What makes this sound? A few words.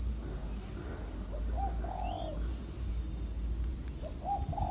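insects and dove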